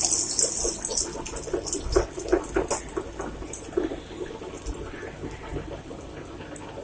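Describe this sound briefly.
Toor dal vadas frying in hot oil.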